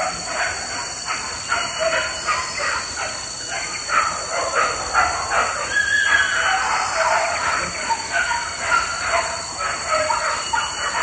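Pack of hunting dogs barking and yelping in pursuit, faint and distant, in a quick irregular run of short calls.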